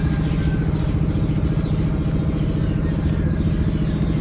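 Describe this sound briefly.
Steady low drone of an engine running at idle, with a rapid, even pulse.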